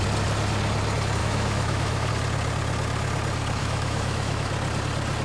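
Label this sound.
engine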